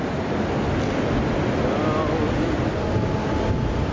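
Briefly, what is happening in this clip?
Ocean surf washing onto the beach, with wind buffeting the microphone: a steady, dense rush of noise heaviest in the low end.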